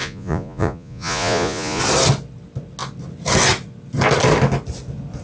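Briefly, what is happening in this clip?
Packing tape being peeled and ripped off a cardboard box in several rasping pulls.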